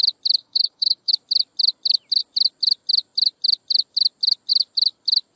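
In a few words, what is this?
insect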